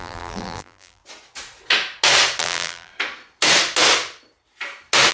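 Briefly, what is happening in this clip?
A hammer knocking a wooden frame down onto the top of a wooden cabinet carcass, seating it in place.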